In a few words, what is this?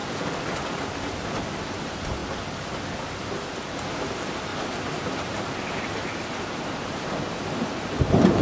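rain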